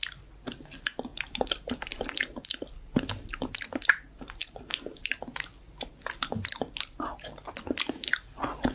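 ASMR mouth sounds close to the microphone: quick, irregular wet clicks and smacks of lips and tongue, imitating biting and chewing.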